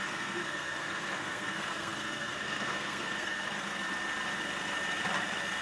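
Magimix Cook Expert food processor motor running at steady speed with its slicing disc, giving a steady high whine over a whirring hum, as pieces of courgette and pepper dropped into the feed tube are sliced.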